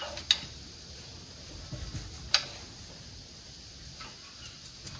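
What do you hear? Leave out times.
Scattered light metallic clinks and scrapes from an unbolted automatic transmission being wriggled loose on a hydraulic floor jack.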